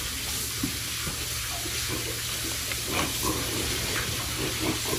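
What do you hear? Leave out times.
Steady hiss of running water with scattered small clicks and knocks, and a few short grunts from piglets.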